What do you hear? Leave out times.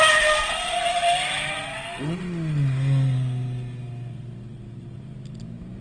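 Drift cars sliding past in tandem, engines revving up and down and tyres squealing.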